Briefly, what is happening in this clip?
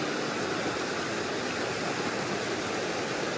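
Creek water rushing over rocky riffles: a steady, even rush of moving water.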